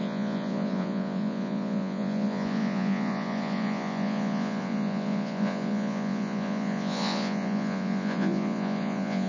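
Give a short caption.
JCB 3DX backhoe loader's diesel engine running steadily while the backhoe arm digs and dumps soil, with a few short knocks now and then.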